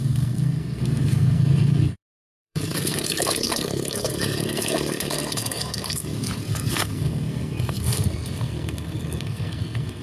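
Liquid poured from a plastic jerrycan into a plastic measuring jug, splashing and gurgling as the jug fills, with some scraping and clatter of the plastic containers. The sound drops out briefly about one and a half seconds in.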